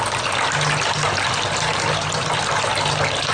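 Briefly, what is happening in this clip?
Small tabletop cascade fountain running: water spilling from its two spouts into the basin below, a steady trickle.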